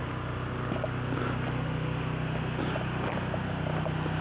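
A few light knocks and one sharp click about three seconds in, from work on a wooden deck frame, over a steady low hum.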